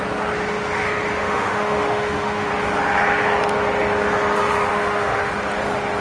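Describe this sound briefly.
Boeing 787 Dreamliner's jet engines heard from the ground as it flies a pass over the airfield: a steady engine noise with a constant hum running through it.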